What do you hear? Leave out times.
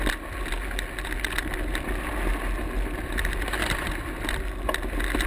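Mountain bike riding over a dirt trail: tyre noise on the dirt, with uneven clicks and rattles of the bike over bumps and a steady low rumble of wind on the microphone.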